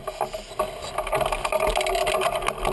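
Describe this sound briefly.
Mountain bike rolling along a dirt trail, heard through a camera mounted on the bike: a steady rolling noise with many irregular rattles and knocks from the bike as it goes over the bumps.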